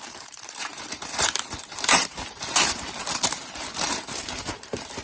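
Thin clear plastic poly bag crinkling in irregular bursts of crackle as hands pull it open to take out a folded t-shirt.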